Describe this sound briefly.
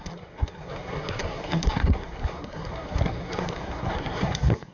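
Hard plastic wheels of a ride-on toy tractor rolling and rattling over a concrete sidewalk as it is pushed, with irregular knocks and bumps.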